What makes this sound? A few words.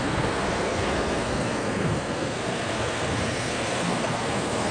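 ocean waves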